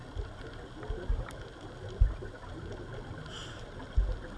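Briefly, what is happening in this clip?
Underwater sound of a scuba diver's regulator breathing: a few short hissing inhalations and irregular rumbling gurgles of exhaled bubbles.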